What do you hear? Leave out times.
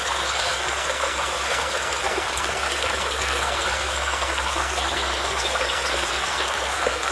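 A small, fast-running stream flowing and trickling steadily over its bed.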